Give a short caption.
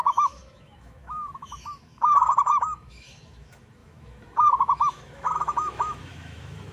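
Zebra dove (perkutut) cooing.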